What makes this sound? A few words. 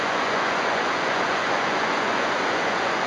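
river rapids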